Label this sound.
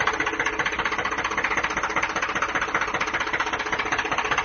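tractor engine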